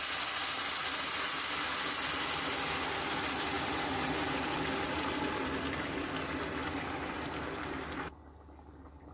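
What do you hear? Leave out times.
Water poured in a steady stream from a glass jug into a wide pan of fried meat and bulgur, splashing onto the mixture.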